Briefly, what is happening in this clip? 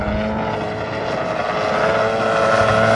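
Radio-controlled aerobatic model airplane's engine and propeller running steadily as it flies.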